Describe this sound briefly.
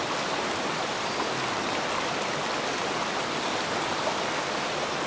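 Shallow mountain stream rushing over rocks close by: a steady, even rush of water.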